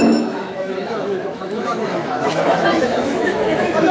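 A crowd of people talking over one another, with light metallic clinking, sharpest about the first half-second.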